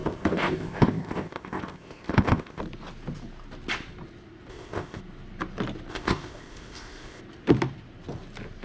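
Hands working a snowmobile's plastic side panel and wiring back into place: irregular clicks, knocks and plastic rattles, with one sharper knock about seven and a half seconds in.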